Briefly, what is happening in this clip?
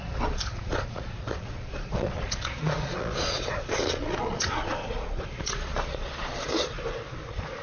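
Close-miked chewing and mouth sounds of a person eating rice and meat by hand, with many irregular sharp wet clicks and smacks.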